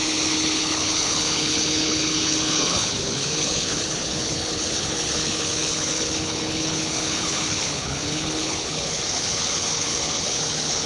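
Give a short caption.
Steady mechanical drone of an engine or motor running, with a held low hum over a constant hiss.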